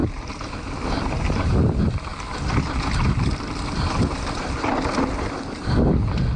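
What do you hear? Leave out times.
Mountain bike riding down a dirt enduro trail: steady wind rush on the microphone, with frequent knocks and rattles from the bike over the rough ground.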